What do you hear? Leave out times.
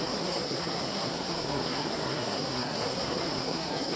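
Flowing stream water making a steady, unbroken rush.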